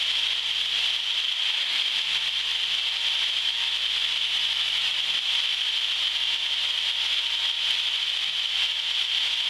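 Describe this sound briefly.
Corded reciprocating saw with a diamond-grit blade cutting through the mortar joints of a glass block window.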